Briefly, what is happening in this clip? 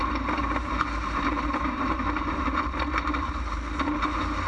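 Dirt-track race car's engine running hard at racing speed, heard close from a hood-mounted camera, a steady loud drone with a heavy low rumble and wind noise.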